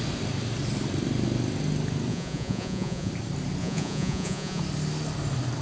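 Motorcycle engine running steadily while riding along a road, a low even hum.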